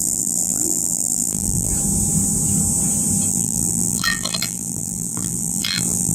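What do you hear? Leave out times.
Metal forks and spoons clinking and scraping against plates during a meal, in scattered sharp clicks.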